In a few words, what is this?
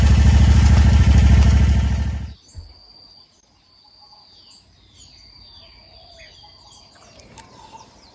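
ambient noise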